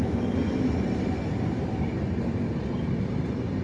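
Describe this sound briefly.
Passenger train pulling out of a station and moving away: steady rumble of the coaches' wheels on the rails.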